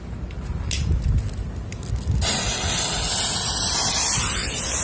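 Two sharp clicks, then about two and a half seconds in a steady hiss starts abruptly: the lit fuse of a handheld smoke-ball firework burning.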